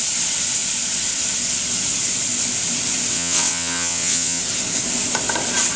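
Mixed vegetables and freshly added white wine sizzling in a stainless sauté pan over a gas flame as the pan is shaken and tossed, with a few short metal clatters around three and a half and five and a half seconds in.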